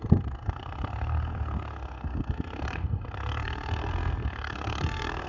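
Quad (ATV) engine running under load as it climbs a steep snowy hill, getting somewhat louder after about four seconds.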